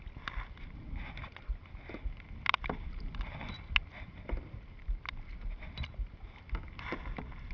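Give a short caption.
Kayak paddling on calm water: the paddle blades dip and splash, with frequent irregular sharp knocks and clicks.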